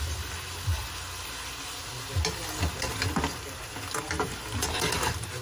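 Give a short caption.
Whole blue crabs sizzling in butter and garlic in a large stainless steel pot, with frequent knocks and clatter of the shells against the metal as they are stirred and turned.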